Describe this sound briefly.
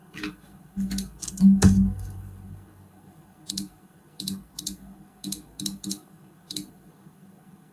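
Computer mouse clicks, faint and scattered, many of them in quick pairs, as filter dropdowns are clicked through.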